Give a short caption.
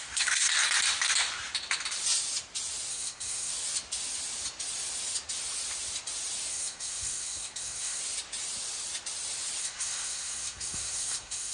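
Aerosol spray paint can hissing in bursts as paint is sprayed.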